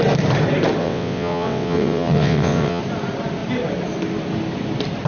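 A volleyball thudding three times, about two to three seconds apart, with the loudest thud near the end, echoing in a large sports hall amid players' voices.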